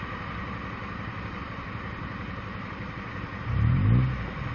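Motorcycle engine idling steadily, with a short rev about four seconds in.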